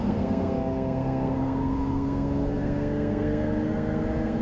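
Motorcycle engine pulling at high revs, its pitch climbing slowly and steadily as it accelerates, over wind and road rumble.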